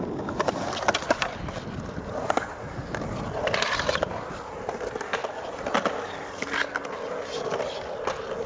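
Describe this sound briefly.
Skateboard wheels rolling and carving on a smooth concrete bowl: a continuous rolling rumble with scattered sharp clacks.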